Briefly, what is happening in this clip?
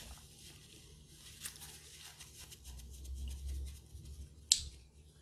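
Chewing a messy mouthful of cheesy food: a steady run of soft, wet mouth clicks and smacks.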